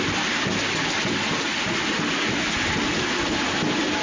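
Miniature railway train running along its track, a steady noisy rumble and rattle heard from a passenger seat on board.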